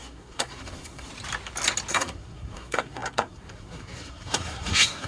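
Metal clinks and knocks of a 19 mm socket wrench being picked up and handled among engine parts, a string of separate short strikes with the loudest about four and a half seconds in.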